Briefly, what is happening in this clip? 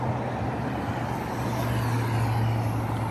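Wind buffeting the microphone of a camera on a moving bicycle, with road traffic passing on the road alongside.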